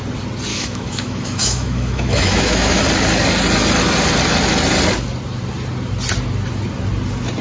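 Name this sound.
sewing machine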